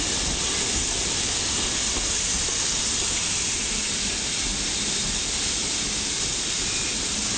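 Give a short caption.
BR Standard Class 9F 2-10-0 steam locomotive arriving with its train: a steady, unbroken mix of hiss and low rumble.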